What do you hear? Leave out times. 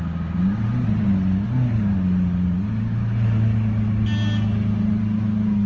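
Lamborghini Aventador Roadster's V12 running at low revs as it crawls off.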